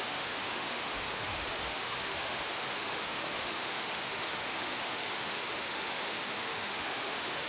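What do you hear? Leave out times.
Loud, steady rush of white water from a rocky mountain stream cascading over boulders below a tall waterfall.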